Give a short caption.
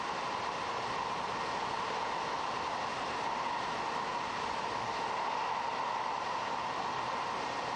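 Steady running noise inside a JR Hokkaido KiHa 40 diesel railcar under way: its N-DMF13HZI diesel engine and the wheels on the rail make an even, unbroken roar that neither rises nor falls.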